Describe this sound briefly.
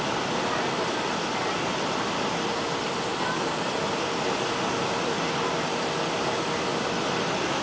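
Steady engine and airflow noise inside the cabin of a Boeing 757 on final approach, heard from a window seat beside the engine.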